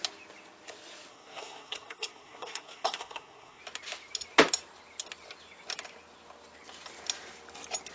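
Scattered light metallic clicks and taps as the belt tensioner's mounting bolts are threaded in by hand, with one sharper knock about halfway through.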